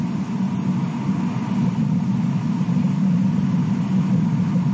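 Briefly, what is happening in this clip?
A steady low rumble throughout, with a faint thin steady tone above it; no distinct calls or sharp sounds stand out.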